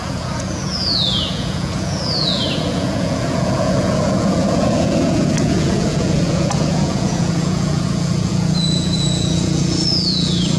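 Steady low rumble of engine traffic, growing louder. Three short high calls slide down in pitch over it, and a few held high whistled notes come near the end.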